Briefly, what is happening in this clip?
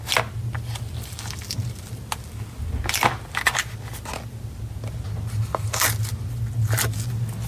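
Hands kneading and stretching a micro foam bead crunch slime mixed with clear slime, giving scattered sharp crunchy crackles and pops.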